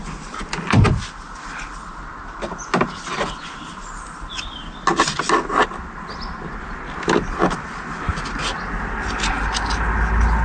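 Scattered clicks and knocks of a plastic trim lever prying at a Jaguar I-Pace's plastic interior side trim panel by the door opening, the loudest a sharp click about a second in. A low rumble builds near the end.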